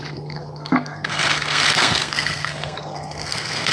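Dry leaves, grass and plant debris crunching and rustling, starting about a second in and carrying on as a dense crackle.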